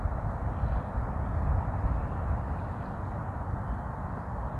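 Strong gusty wind blowing across the microphone: a steady low rumble that swells and dips with the gusts.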